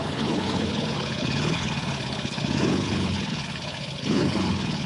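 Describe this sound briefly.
Triking three-wheeler's Moto Guzzi 1000 cc V-twin engine running and revving.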